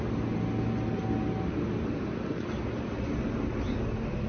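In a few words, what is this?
subway train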